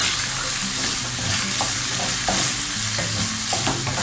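Chopped vegetables sizzling in hot oil in a nonstick pan, under a steady hiss. A wooden spatula stirs and turns them, with scattered scrapes and taps against the pan.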